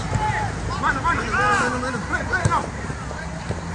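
Distant shouting voices during a football match: a few short rising-and-falling calls between one and two seconds in, over a steady low outdoor rumble.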